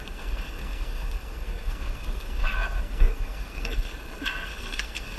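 Wind buffeting the microphone in a steady low rumble over the flow of shallow river water, with a few faint clicks near the end.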